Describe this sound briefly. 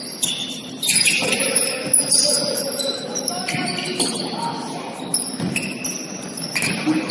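Sneakers squeaking on a hardwood gym floor during a basketball game, with a basketball bouncing now and then and players calling out.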